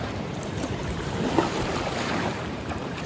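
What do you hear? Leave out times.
Small lake waves lapping on a sandy beach: a steady, even wash of water with a little wind.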